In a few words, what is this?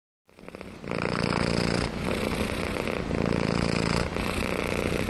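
cat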